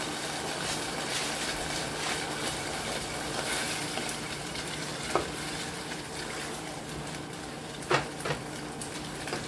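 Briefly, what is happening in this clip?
Sauce sizzling steadily in a pan as it sautés.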